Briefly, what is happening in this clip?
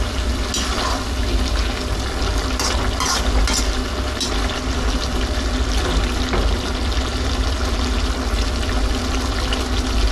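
Goat liver frying in a pan, sizzling steadily as it is stirred, with a few sharp clicks of a spoon against the pan.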